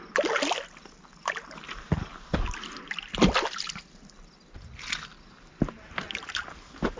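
Irregular short splashes from a hooked fish fighting at the surface as it is reeled in toward shore, a dozen or so scattered bursts with quiet gaps between.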